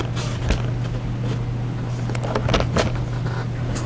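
Scattered small clicks and rustles of things being handled close to the microphone, clustered about two and a half to three seconds in, over a steady low electrical hum.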